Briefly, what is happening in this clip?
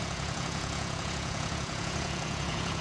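Tour bus engine idling steadily close by, a low even hum.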